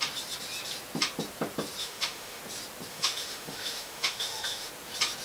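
Marker pen writing on a whiteboard in short, faint strokes, with a clock ticking once a second.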